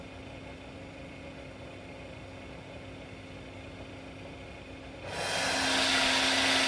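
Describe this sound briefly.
Nutri Ninja personal blender running a smoothie, muffled inside a sound-reducing enclosure.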